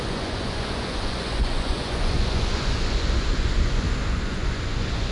Sound of the waves, Very hot weather